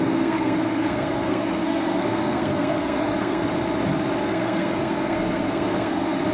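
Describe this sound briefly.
Steady drone of a running machine motor, with a few faint metal clicks.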